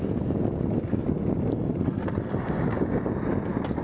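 Wind buffeting the camera microphone: a steady low rushing noise.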